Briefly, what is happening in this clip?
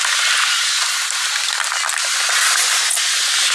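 Plastic air-filter box lid being fitted back over a new panel filter.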